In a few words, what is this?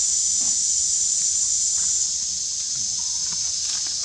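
insects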